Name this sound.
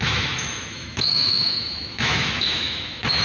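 basketball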